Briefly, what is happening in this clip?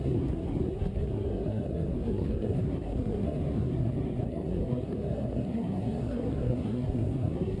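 Sport motorcycle engine at track speed under a dense rush of wind and road noise.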